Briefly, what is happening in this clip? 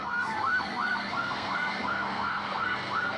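Emergency vehicle sirens, one from an ambulance.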